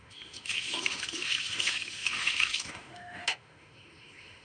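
Water splashing and running as pieces of hilsa fish are rinsed, stopping abruptly about three and a half seconds in.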